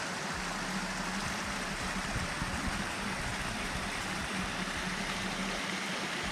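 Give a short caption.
Small waterfalls and a rocky creek cascading over boulders: a steady rushing hiss of falling water.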